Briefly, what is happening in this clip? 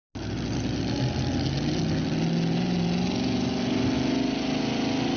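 Pro Modified pulling tractor's engine running flat out as it pulls the sled.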